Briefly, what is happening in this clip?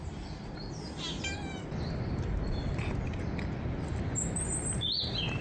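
Small birds chirping.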